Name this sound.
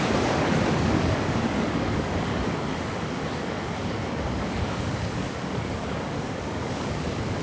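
ocean waves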